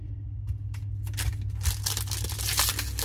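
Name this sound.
card pack wrapper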